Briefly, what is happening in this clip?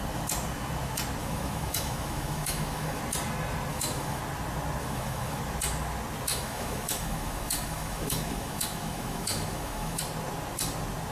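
Electromechanical relays on a 32-channel relay controller board clicking as they are switched on one at a time from a phone app.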